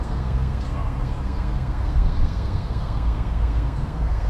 all the mornings of the ... - may 12 2013 sun